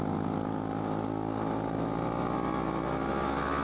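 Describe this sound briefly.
Motorcycle engine heard from the rider's seat, pulling up through the gears.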